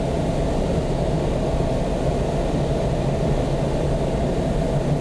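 Steady rush of air streaming around the canopy, heard inside the cockpit of an unpowered Schleicher ASH 25 glider gliding down on its landing approach, with a steady low hum under it.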